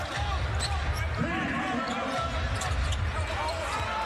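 A basketball being dribbled on a hardwood court, with short sneaker squeaks over the steady murmur of an arena crowd. A voice is heard briefly in the middle.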